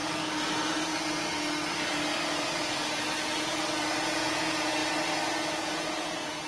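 Quadcopter drone hovering close by, its propellers making a steady buzzing hum with one held pitch, which begins to fade near the end.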